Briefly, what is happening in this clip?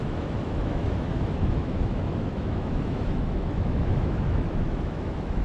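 Ocean surf washing steadily, with wind blowing across the microphone.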